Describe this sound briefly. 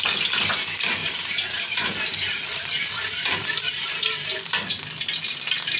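Hot ghee sizzling steadily in a metal pot, with a few scrapes and knocks of a metal slotted spoon against the pot as it is stirred.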